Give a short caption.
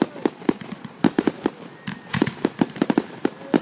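Aerial fireworks bursting.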